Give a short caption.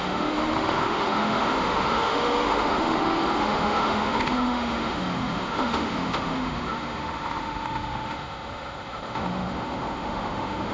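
BMW race car engine at racing speed, heard from inside the stripped cabin, its revs climbing and dropping again and again as it shifts through the gears and slows for corners.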